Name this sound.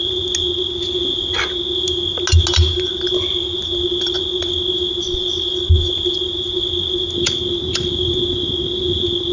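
insects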